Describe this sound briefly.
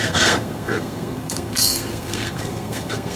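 Table knife sawing back and forth through a stack of bacon pancakes in short scratchy strokes, the blade scraping against the wooden tray beneath.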